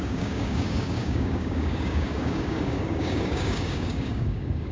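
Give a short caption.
Double-stack intermodal freight cars rolling past.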